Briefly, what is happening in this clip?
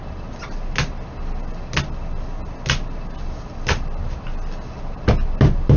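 Rigid plastic card holders clicking and knocking as they are handled and set down on a table.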